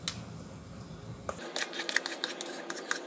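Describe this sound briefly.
A utensil scraping and clinking against a metal mixing bowl as thick pandan sponge batter is emptied from it into a lined baking tin.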